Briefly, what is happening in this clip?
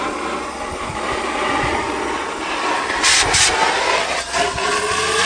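Oxy-fuel cutting torch: a few faint clicks.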